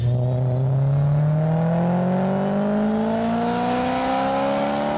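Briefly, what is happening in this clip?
BMW E92 M3's 4.0-litre V8 through a Dinan X-pipe and Eisenmann Race exhaust, running on a chassis dyno. The engine note steps down in pitch several times as it shifts up through the gears.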